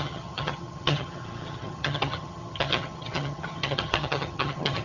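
Typing on a computer keyboard: irregular key clicks, a few in quick succession then a pause, as a line of text is typed.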